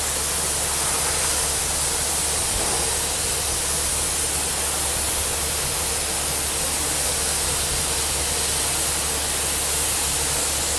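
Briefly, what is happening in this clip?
Steady hiss and rush of compressed air blowing water and mud up out of a borewell during air-compressor cleaning, with a steady low hum underneath.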